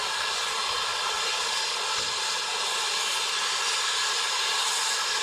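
Safety valves of the GWR King class 4-6-0 No. 6023 King Edward II blowing off while it stands: a loud, steady hiss of escaping steam, a sign that the boiler is at full pressure.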